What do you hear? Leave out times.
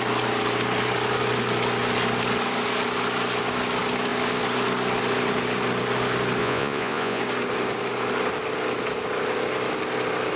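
Motorboat engine running steadily, heard from aboard the moving boat, a constant hum over the rush of water and wind.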